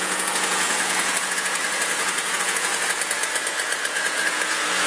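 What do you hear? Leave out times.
A Toro CCR 2450 snowblower's 5 hp R-Tek two-stroke engine, running on 50:1 premix, runs steadily just after a cold start with the choke on. Its speed hunts a little now and then, as a cold engine left unused for a year does.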